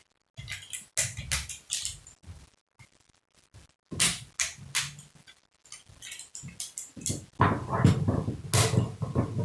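Hard plastic K'nex rods and connectors clicking and snapping together as pieces are fitted by hand. The clicks come one at a time at first, then turn into a denser clatter from about seven and a half seconds in.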